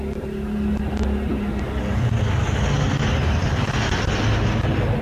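A motor vehicle's engine running with a low rumble and hum, growing louder about two seconds in and easing off near the end.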